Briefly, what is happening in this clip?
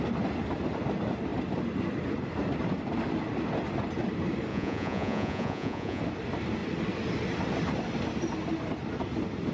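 Passenger coaches of a diesel-hauled express train rolling past at close range: a steady wheel rumble with clatter over the rail joints.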